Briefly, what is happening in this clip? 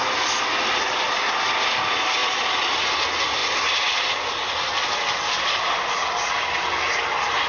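US Coast Guard MH-65 Dolphin twin-turboshaft helicopter flying past close by: engines and rotors running loud and steady, with a steady whine over the rotor noise.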